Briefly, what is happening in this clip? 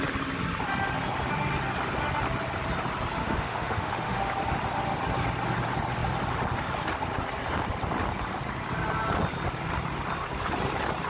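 Steady road noise inside a car cruising at freeway speed: tyre and wind noise with a low engine hum underneath.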